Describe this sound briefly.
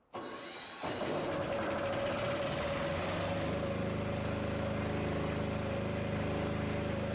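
Kipor KDE6700TA 5 kVA silent diesel generator being electric-started from its control panel.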